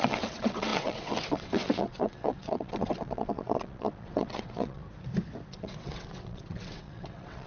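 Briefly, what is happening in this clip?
A freshly caught lookdown flopping and knocking inside a cooler.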